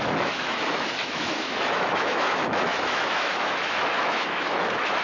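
Steady wind buffeting the microphone, mixed with water rushing past a jet ski running at speed.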